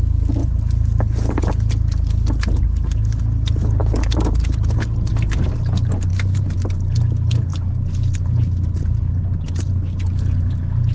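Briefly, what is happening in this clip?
Cast net being hauled in and emptied onto a boat deck.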